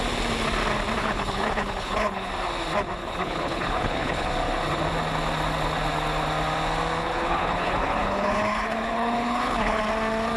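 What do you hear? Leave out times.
MG Lola EX257 Le Mans prototype's turbocharged four-cylinder engine heard onboard at racing speed.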